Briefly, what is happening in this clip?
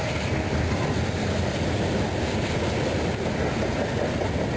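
Freight train passing at close range.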